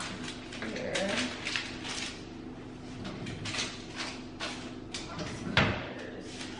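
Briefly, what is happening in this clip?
Plastic and paper packaging rustling and crinkling while things are unwrapped, with scattered clinks and knocks of dishes and kitchenware.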